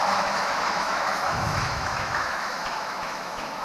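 Figure skate blades hissing and scraping over the ice as the skater glides into position, fading away as he comes to a standstill, over the hollow room tone of an ice arena.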